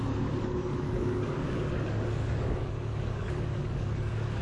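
Boat's outboard motor running steadily at trolling speed, a low even hum, with water and wind noise.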